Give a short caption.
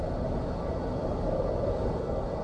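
Boeing 727-200F's three Pratt & Whitney JT8D-17R turbofans running steadily, a broad drone with a faint high whine, heard from behind the aircraft. Strong wind buffets the microphone with a rough low rumble throughout.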